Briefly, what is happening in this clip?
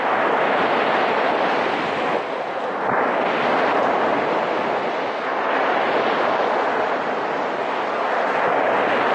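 Sea surf breaking on a sandy shore.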